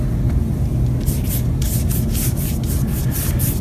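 A big paintbrush loaded with paint stroked back and forth across paper, a repeated brushing swish about three strokes a second that starts about a second in.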